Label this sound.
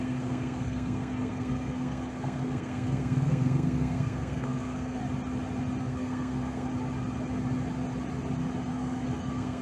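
diesel engine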